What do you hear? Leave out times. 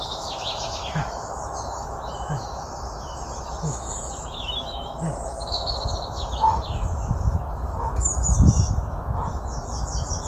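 Songbirds singing outdoors, a mix of warbling phrases and fast trills, over steady low background noise.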